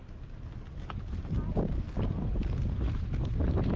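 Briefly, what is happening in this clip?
Wind buffeting the microphone in a steady low rumble, with scattered short clicks and rustles of handling throughout.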